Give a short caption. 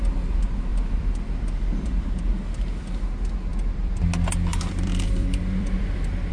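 Steady low rumble of a car idling and city traffic, heard from inside a car stopped at a light.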